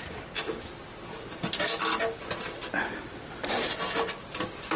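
Small screwdriver prying and scraping retaining clips off the metal rail of an instrument case, with scattered metallic clicks and scrapes; the sharpest click comes a little over four and a half seconds in.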